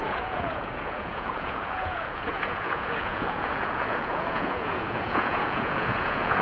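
Seawater splashing and sloshing around a surfboard's nose right at the camera, with wind buffeting the microphone in low rumbles toward the end.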